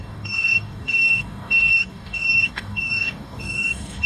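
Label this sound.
truck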